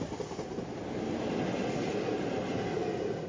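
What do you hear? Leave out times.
Diesel-hauled passenger train with a locomotive at each end passing close by at speed.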